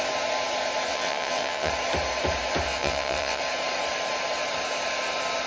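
Hand-held blow dryer running steadily on its fan setting with no heat, a continuous rushing blow. A run of soft low thumps sounds through it in the middle and again near the end.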